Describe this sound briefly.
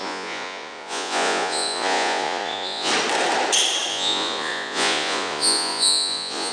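Squash rally: the ball is struck by racquets and smacks off the court walls again and again at an uneven pace, with short, high squeaks from shoes on the wooden floor and echo from the enclosed court.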